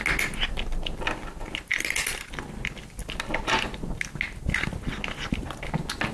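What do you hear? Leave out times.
A cat crunching and chewing small dry filled cat treats: faint, irregular crunches.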